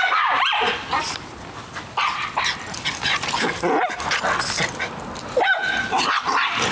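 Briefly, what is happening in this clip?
Small dogs barking.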